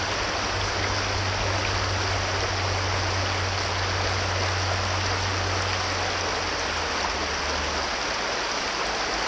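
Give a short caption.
Shallow brook running over rocks, a steady rush of water through the riffles.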